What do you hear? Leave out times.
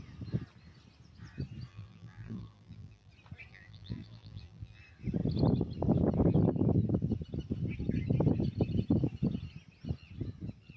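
Birds chirping and calling throughout, under loud low rumbling noise that comes in bursts.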